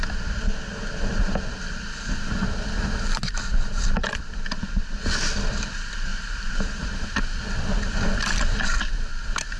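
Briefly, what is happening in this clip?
Hand pruning saw cutting through palm frond stems in runs of repeated rasping strokes.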